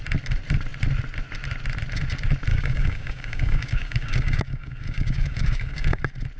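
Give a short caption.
Mountain bike descending a dirt forest trail at speed, heard from a camera mounted on the bike: a continuous rumble of wind and tyres on dirt, with rattling and knocks as the bike runs over rough ground.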